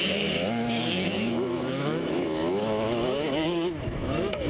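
Small youth motocross bike engine running hard, its pitch rising and falling over and over as the throttle is worked and it shifts over the bumpy track.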